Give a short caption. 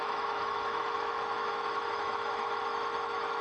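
A trim router spindle on an MPCNC Primo CNC machine runs with a steady whine as a 1/8-inch single-flute end mill cuts a 4 mm-deep pass through plywood at a slow feed.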